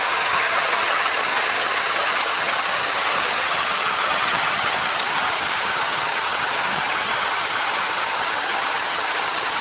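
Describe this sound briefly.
Shallow river water flowing over flat bare rock, a steady rushing noise, with a continuous high-pitched shrill drone above it.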